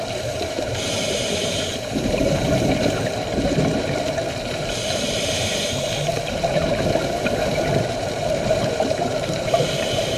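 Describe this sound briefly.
Scuba diver's regulator breathing underwater.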